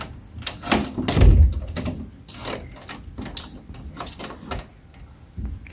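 Scattered clicks and knocks, with one louder, deeper thump about one and a half seconds in.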